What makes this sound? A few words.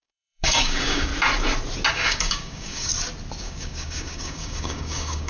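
dog fur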